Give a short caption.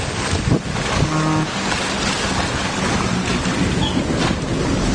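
Wind-driven waves splashing and lapping in a steady wash, with gusting wind buffeting the microphone.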